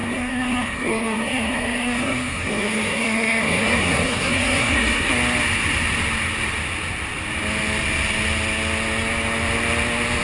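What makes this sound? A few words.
motorcycle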